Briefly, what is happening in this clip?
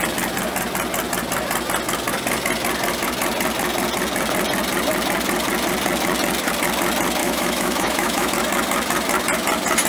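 1951 John Deere G's two-cylinder gas engine idling, a steady, even beat of exhaust pulses.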